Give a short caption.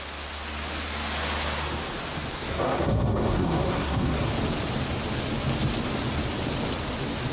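Steady rain falling, with thunder.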